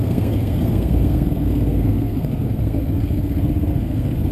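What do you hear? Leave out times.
Motorcycle engine running at road speed, heard from on board the bike, its pitch drifting slightly up and down with the throttle, over a heavy low rumble of wind.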